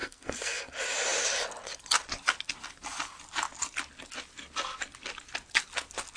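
Close-miked chewing of braised silkworm pupae: wet, irregular clicking mouth sounds. About half a second in there is a loud breathy hiss lasting about a second.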